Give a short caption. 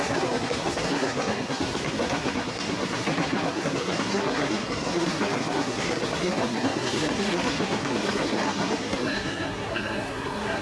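Freight train of tank cars rolling past behind BNSF diesel locomotives: a steady rumble with wheels clattering over the rail joints.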